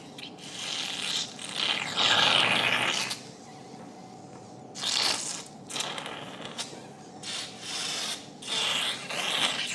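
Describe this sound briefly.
Surgical suction tip aspirating blood from a dog's nasal cavity during a dorsal rhinotomy, slurping and hissing in irregular bursts as the tip takes in blood and air.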